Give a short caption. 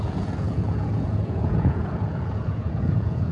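City street traffic: cars passing through an intersection, a steady low rumble of engines and tyres.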